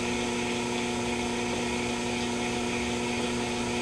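Steady mains hum from the speaker of a GE 212 vacuum-tube radio, several low tones held level, as the freshly recapped set is brought up at reduced voltage on a variac: its first sign of life, with no station tuned.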